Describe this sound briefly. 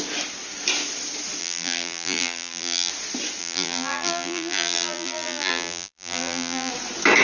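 Metal spatula stirring and scraping onions, green chillies and spices frying in hot oil in a large aluminium kadhai, over a steady sizzle.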